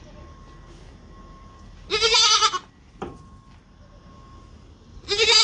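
Baby goat bleating twice, two short wavering bleats about three seconds apart.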